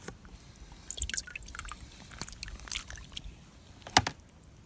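Water dripping and small splashes as a flounder is lifted by hand from a plastic tub of seawater and slipped into shallow water, with one sharper splash about four seconds in.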